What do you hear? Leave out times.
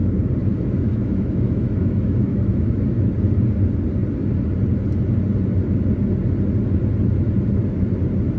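Car driving slowly on a sandy forest dirt track, heard from inside the cabin with the windows open: a steady low rumble of engine, tyres and air.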